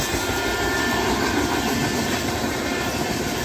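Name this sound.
passenger train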